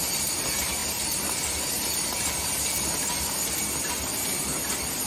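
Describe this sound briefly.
Aluminium aerosol can production line running: a steady, dense mechanical rattle with light metallic clatter of machinery and cans on the conveyor.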